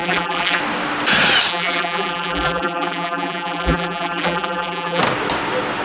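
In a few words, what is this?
cordless drill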